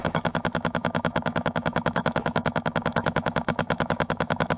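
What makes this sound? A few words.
paintball gun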